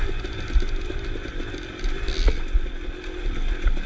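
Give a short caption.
Off-road vehicle engine running and revving up and down as it climbs a rocky dirt trail, with knocks and clatter from the vehicle jolting over stones.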